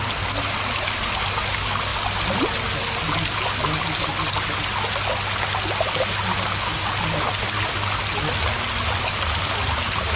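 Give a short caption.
Pool water-feature wall: many thin streams of water running down a curved stone wall and splashing into the swimming pool, a steady even splashing and trickling.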